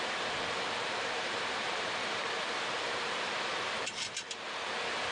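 Steady rush of airflow and engine noise inside an airliner cockpit on final approach, with landing gear down and flaps at 40, under a faint steady hum. A short cluster of clicks comes about four seconds in.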